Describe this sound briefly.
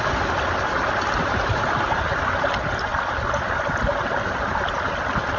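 Steady rushing noise like running water.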